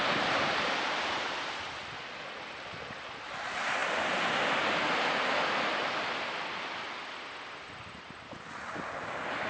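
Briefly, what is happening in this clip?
Small waves breaking and washing up a sandy beach.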